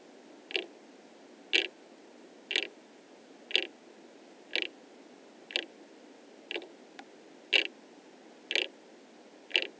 Sound effects > Other mechanisms, engines, machines
Its an old Jura wall clock from the 1970s. Made in Switzerland. Heirloom from grandfather.
anxiety, Clock, tac, tic, Ticking, time, wall-clock